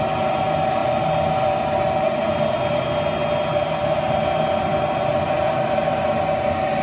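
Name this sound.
inducer motor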